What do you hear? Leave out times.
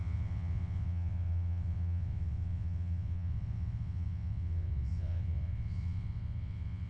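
Sidewalk tractor's engine running steadily under load as its front-mounted snowblower throws snow.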